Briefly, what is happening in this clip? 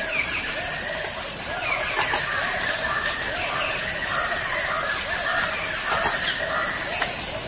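A steady, high-pitched insect chorus in tropical forest.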